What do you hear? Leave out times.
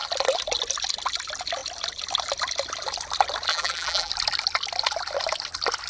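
Water from a coastal freshwater spring running and splashing over limestone rocks, a steady rushing with crackling splashes.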